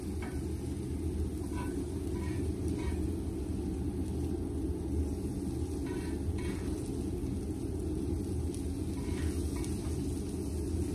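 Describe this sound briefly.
Steak sizzling in butter in a cast-iron skillet over a gas flame, steady throughout.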